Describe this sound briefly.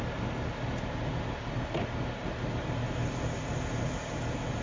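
Semi-truck's diesel engine idling, a steady low hum heard from inside the cab, with the hiss of rain on the truck.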